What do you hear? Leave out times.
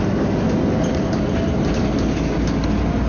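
Cabin sound of a LiAZ-5292.65 city bus on the move: the drivetrain hums and whines over road rumble, the whine sliding up and down in pitch as the bus speeds up and slows.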